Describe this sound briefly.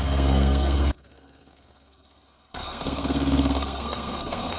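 Milling machine running.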